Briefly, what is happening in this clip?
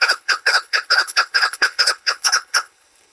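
Chukar partridge calling.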